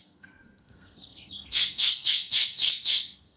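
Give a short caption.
A ciblek (bar-winged prinia) singing.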